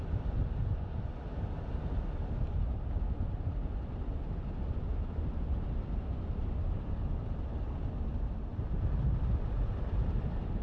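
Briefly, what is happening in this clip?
A vehicle driving steadily along a road: an even, low rumble of engine and road noise that goes on without a break.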